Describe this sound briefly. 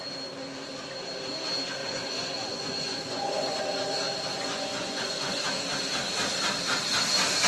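Union Pacific 844, a 4-8-4 steam locomotive, sounds its steam whistle: a long loud blast of several tones at once that slides briefly up into pitch.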